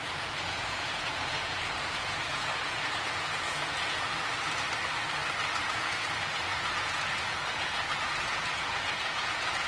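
HO-scale model freight train of grain hopper cars rolling steadily along sectional track behind CN diesel locomotives. It makes a continuous rattle of small wheels on rail, with a faint motor hum underneath.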